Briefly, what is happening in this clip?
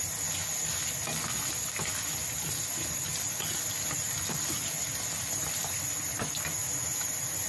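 Carrot and potato chunks sizzling in hot oil in a frying pan: a steady high hiss, with scattered sharp pops and taps as a wooden spatula turns them.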